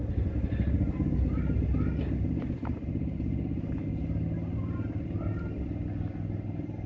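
An engine running steadily, loudest a second or two in and then easing slightly.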